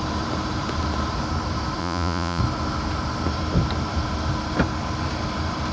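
Steady jet cabin noise heard inside a regional jet on the apron: a low rumble with a constant high whine. Two small clicks come about a second apart midway.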